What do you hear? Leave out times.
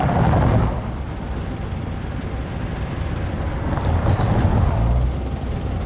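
Heavy-haulage truck's diesel engine running as it slowly tows a low-loader trailer, with passing road vehicles swelling by a few times.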